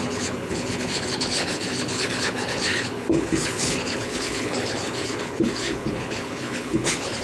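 Marker pen writing on a whiteboard: a soft, steady scraping of strokes, with three short taps.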